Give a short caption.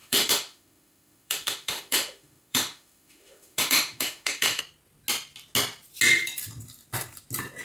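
Cutlery and dishes clinking and scraping in irregular bursts, a few strikes ringing briefly.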